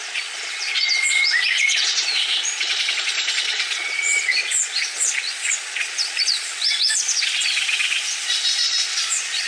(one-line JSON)
{"title": "Tanushimarumachi Yahata, Kurume, Fukuoka, Japan - Reed Warblers on the Flood Plains of Chikugo Gawa", "date": "2020-05-20 13:14:00", "description": "Migratory Reed Warblers from South East Asia or Northern India.", "latitude": "33.36", "longitude": "130.66", "altitude": "9", "timezone": "Asia/Tokyo"}